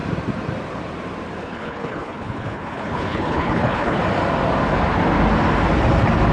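Street traffic noise: a road vehicle passing, its noise rising over a few seconds before easing slightly near the end.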